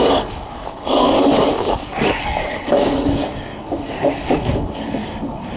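A rusted bolt being worked loose and out of the steel reach of an old farm wagon running gear, metal scraping on metal. A few rough scrapes come in the first three seconds, the longest about a second in, followed by fainter clicks.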